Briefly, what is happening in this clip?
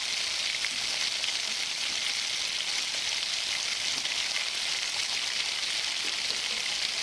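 Bacon frying.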